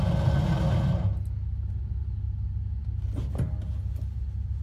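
Starter cranking a cold-soaked 1966 Plymouth Valiant slant-six at 15 below, pulsing, then cutting out about a second in. After that only a low rumble remains, with a single click about halfway through.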